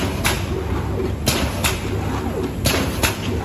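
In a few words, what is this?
bag-making machine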